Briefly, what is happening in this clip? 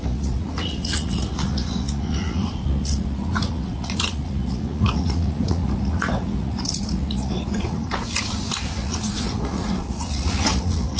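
Close-miked chewing of fufu and peanut soup.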